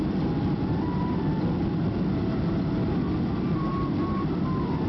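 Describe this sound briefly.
Steady cabin drone inside a Boeing 737-400 on approach with flaps extended: the noise of its CFM56-3 engines and the airstream over the fuselage, heard at a window seat over the wing.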